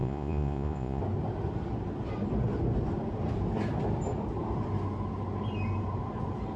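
Running noise inside a Siemens C651 metro car in motion: a steady rumble of wheels on rail and the car body, with a couple of short clicks about two and a half and four seconds in.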